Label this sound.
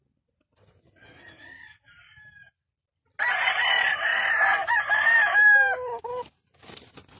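rooster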